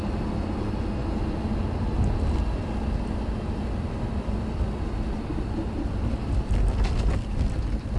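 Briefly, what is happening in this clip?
Lamborghini Huracan LP610-4's V10 engine and road rumble heard from inside the cabin while driving.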